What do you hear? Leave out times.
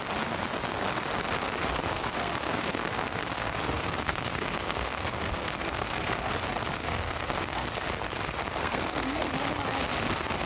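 Heavy rain falling steadily, a dense, even hiss.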